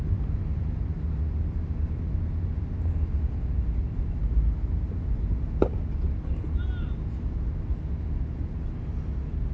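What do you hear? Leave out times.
Outdoor ambience at a cricket ground.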